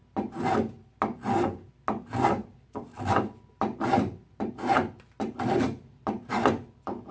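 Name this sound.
spokeshave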